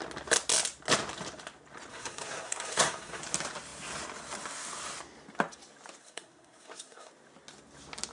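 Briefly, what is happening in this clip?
Thin clear plastic bag crinkling and crackling as it is handled, a dense run of small crackles.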